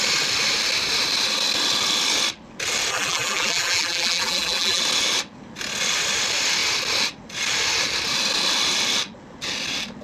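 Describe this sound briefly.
A turning tool cutting into a spinning block of hard wood on a wood lathe: a loud, steady rasping hiss of the cut.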